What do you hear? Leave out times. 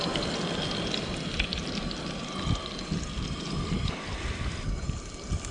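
Wind buffeting the microphone: a steady rush with irregular low rumbling gusts.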